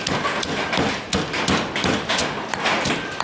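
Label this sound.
mortar and pestle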